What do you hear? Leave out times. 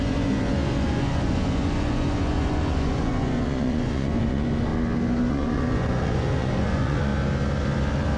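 Kawasaki Ninja 400's parallel-twin engine running hard under race load.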